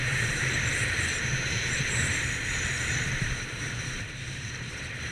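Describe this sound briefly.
Wind rushing over a camera microphone during a downhill ski run, mixed with the steady hiss of skis sliding over snow.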